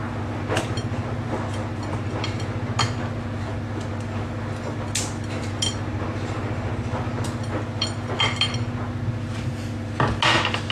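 Small scattered clicks and taps of crumbled chocolate dropping onto whipped cream and a ceramic saucer and mug. A sharper clink of crockery comes about eight seconds in, and the loudest, ringing clink about ten seconds in. A steady low hum lies underneath.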